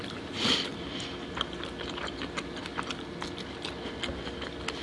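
Close-miked chewing and wet mouth sounds, with small clicks scattered throughout and a louder slurp from a spoon about half a second in.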